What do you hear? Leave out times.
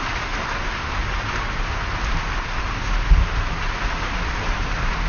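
Steady rain falling, an even hiss.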